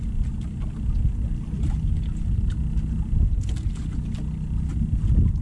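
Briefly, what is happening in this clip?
Steady low rumble aboard a small outrigger fishing boat, with a few light clicks as the spinning rod and reel are handled.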